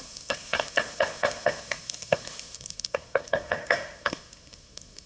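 Hatchet chopping a stick of wood held upright, in quick light strokes of about four a second: a run of sharp knocks, a short pause, then a second quicker run ending about a second before the close.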